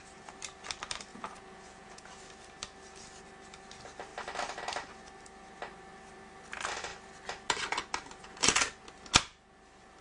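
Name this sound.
cassette player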